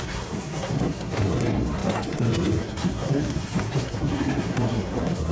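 Indistinct background chatter of several people talking in a hall, with a few light knocks and handling noises.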